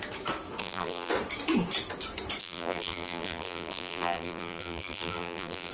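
Eating sounds: noodles slurped up several times, with chopsticks clicking and scraping against a plate.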